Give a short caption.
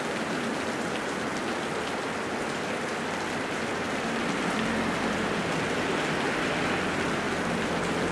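Heavy rain falling steadily, a dense hiss with scattered drop hits.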